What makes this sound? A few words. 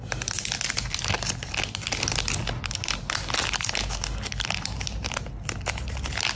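plastic bag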